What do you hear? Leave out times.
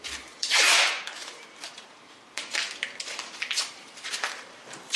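Green painter's tape pulled off the roll in several short, sharp rips, with quieter rustling and taps of tape and plastic film being handled between them.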